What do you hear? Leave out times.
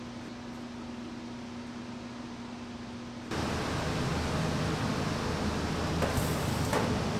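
Steady hum of kitchen ventilation fans.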